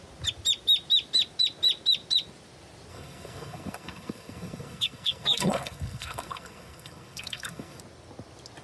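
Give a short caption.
Duckling peeping loudly.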